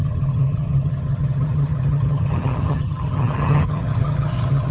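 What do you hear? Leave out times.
Diesel engine of a lifted OBS Ford pickup running steadily as the truck moves off across grass, revving up briefly a few times.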